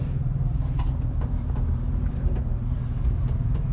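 A 1981 Datsun 620 pickup's engine idling steadily, with a few faint clicks over it.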